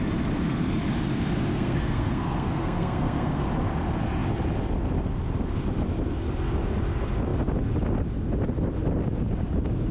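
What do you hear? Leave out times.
Motor scooter engines and street traffic around a motorbike taxi idling at an intersection.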